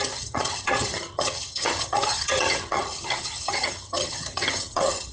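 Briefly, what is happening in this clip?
Spatula stirring and scraping whole spices (coriander seeds, cumin, peppercorns, cinnamon sticks, star anise) as they dry-roast in a kadai with no oil, the seeds rustling and rattling against the pan with each stroke.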